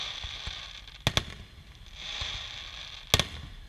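Fireworks display: aerial shells bursting with sharp bangs, a close pair about a second in and a louder single bang near the end, over a continuous hissing crackle.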